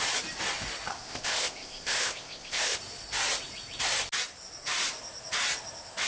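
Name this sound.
swishing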